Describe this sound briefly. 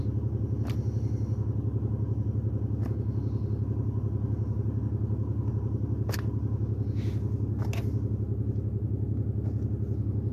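2008 Pontiac Grand Prix 3.8L V6 idling rough, a steady low rumble heard from inside the cabin. The engine is misfiring on cylinders 2 and 5, which share a coil pack, and the owner suspects that coil pack.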